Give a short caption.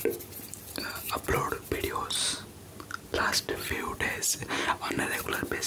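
Fast ASMR hand sounds and whispered mouth sounds close to the microphone: a quick, irregular run of short clicks and breathy hisses.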